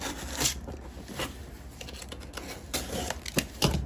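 Cardboard shipping box being handled and opened by hand: soft scraping and rustling of cardboard, with a few sharp taps near the end.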